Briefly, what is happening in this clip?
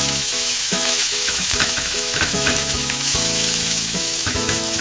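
Minced garlic and red chili strips sizzling in oil in a nonstick frying pan, with a silicone spatula stirring and scraping them in short clicks.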